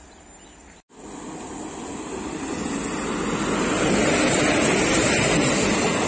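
Indian Railways electric-locomotive-hauled express train running through a station at speed: after about a second of faint background and a short break, the rumble of wheels on rail builds over about three seconds and is loudest as the coaches rush past near the end.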